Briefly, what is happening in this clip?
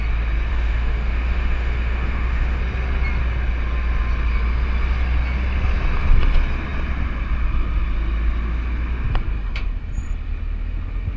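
Iveco Daily 4x4 truck crawling over a rocky off-road track: a steady low rumble of engine and tyres on stones, with wind buffeting the microphone.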